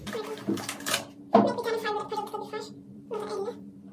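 A woman laughing, then two drawn-out high-pitched vocal sounds, the first long and the second short near the end.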